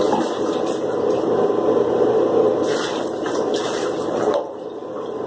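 Water running into a bathtub, with splashes as water is scooped and poured over a puppy from a cup. The running water drops suddenly in level about four seconds in.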